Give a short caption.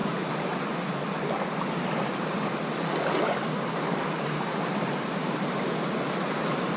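Small sea waves breaking and washing onto the beach in a steady hiss, with a few brief, slightly louder moments.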